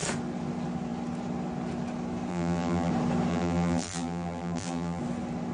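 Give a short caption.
Wire-feed welder tack-welding the gaps in steel chain links: a brief crackle, a few sharp clicks as the arc strikes.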